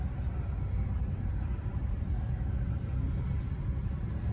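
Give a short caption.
Steady low rumble of car engine and road noise heard inside the cabin of a car moving slowly in stop-and-go freeway traffic.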